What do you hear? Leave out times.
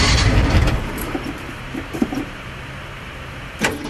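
Cold start of a 1974 Ford F-250's 390 V8.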